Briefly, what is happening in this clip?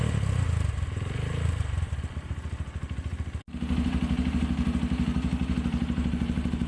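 Honda four-stroke dirt bike engines through aftermarket slip-on mufflers: the first is blipped up and down in quick, repeated revs.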